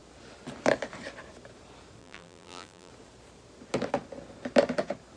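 Handling noise: a few short, light knocks and rubs, one about half a second in and a quick cluster around four and a half seconds in, as the phone doing the filming is grabbed and moved.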